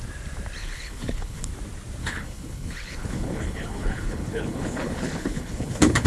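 Wind rumbling on the microphone over water sloshing against a small fiberglass boat's hull, with a short run of clicks a little after five and a half seconds in.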